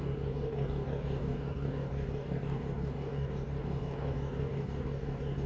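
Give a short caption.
Diesel grain truck engine idling steadily, loud and close, heard from right beside its exhaust.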